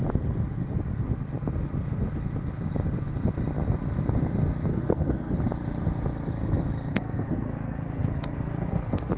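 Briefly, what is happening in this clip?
Motorcycle engine running steadily at road speed, with road and wind noise and a few light knocks.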